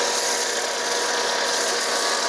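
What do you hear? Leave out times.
STARQ ST2400U electric pressure washer running steadily while spraying through a foam cannon: a constant hiss of the spray over the steady hum of the motor and pump.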